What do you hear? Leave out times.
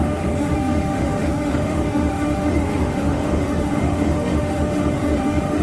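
Industrial machinery running steadily: a constant hum with several steady whining tones that do not change throughout.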